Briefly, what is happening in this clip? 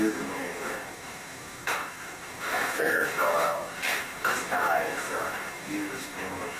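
A thin sheet-metal tool clicking and scraping against aquarium glass and its frame as it is worked in to pry the glass from the plywood.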